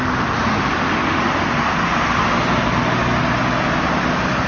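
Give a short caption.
A stream of cars driving past on a road, with steady tyre and traffic noise.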